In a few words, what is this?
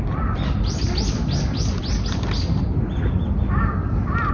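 crow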